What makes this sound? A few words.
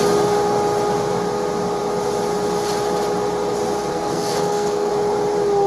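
wood lathe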